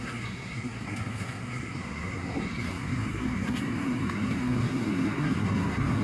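A motor engine running steadily and growing louder, as of a motorbike or motorboat drawing near.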